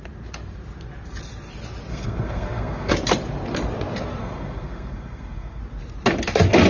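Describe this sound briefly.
Sharp plastic-and-metal clicks and clacks from the print head and carriage of an Epson LQ-2190 dot matrix printer being handled.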